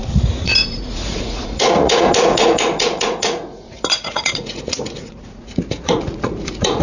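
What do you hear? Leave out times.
Hand tools working the bolts of a jockey wheel clamp on a steel trailer drawbar: scattered metal clinks, taps and knocks, with runs of rapid clicking in the later part.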